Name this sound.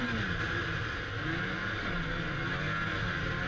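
snow vehicle engine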